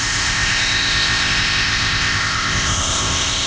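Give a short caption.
Electric beard trimmer running steadily as it shaves the hair from a woman's head.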